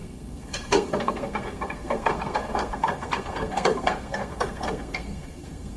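Screwdriver turning a seizure screw into the cast aluminium amplifier housing base: a rapid, uneven run of small metallic clicks and ticks starting about half a second in and lasting about four seconds.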